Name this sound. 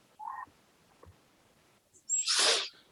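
breath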